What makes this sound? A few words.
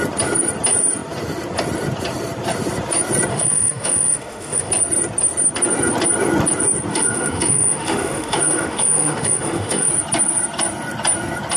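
machine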